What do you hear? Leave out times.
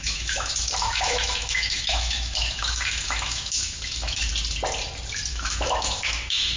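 Water dripping in a cave.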